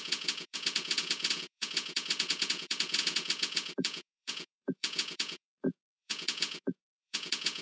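Fast typing on a computer keyboard: rapid runs of key clicks, many a second, broken by short pauses that come more often in the second half.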